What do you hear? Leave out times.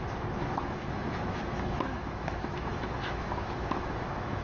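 Tennis rackets striking balls in a quick drill.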